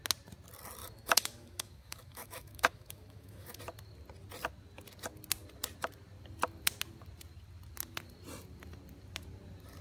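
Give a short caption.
LT Wright Bushcrafter HC's carbon-steel knife blade carving down a dry wooden stick for a bow drill spindle.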